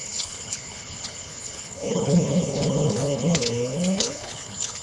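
A long, low drawn-out vocal sound, held for about two and a half seconds from about one and a half seconds in, wavering in pitch near the end. Under it runs a steady high chirring of night insects.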